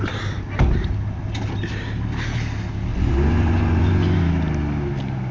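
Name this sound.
car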